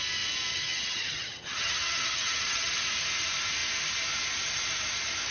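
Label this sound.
robot motors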